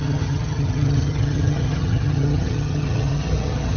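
Lawn mower engine running steadily at a constant pitch.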